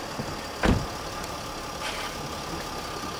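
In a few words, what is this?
car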